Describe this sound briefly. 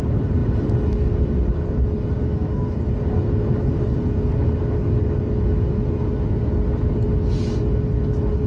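Boeing 737 MAX 8 cabin during taxi: its CFM LEAP-1B engines run at low thrust with a steady hum and a held tone, over a deep rumble.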